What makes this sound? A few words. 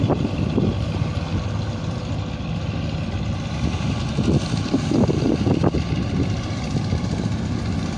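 road traffic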